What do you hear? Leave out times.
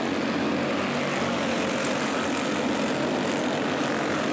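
A pack of quarter midget race cars with 160 cc single-cylinder engines running together at racing speed, making a steady, dense buzz that stays loud throughout.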